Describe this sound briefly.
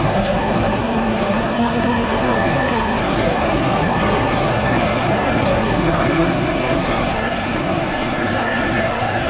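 Transbus Trident III double-decker bus under way, heard from inside near the rear axle: the Cummins ISMe diesel and Voith DIWA automatic gearbox running steadily, with a rumble under a droning whine that drifts slightly lower in pitch.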